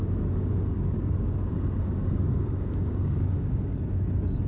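Steady road noise and low drone of a car travelling on the interstate, heard from inside the cabin. About four seconds in, a quick run of short, high chirps sounds over it.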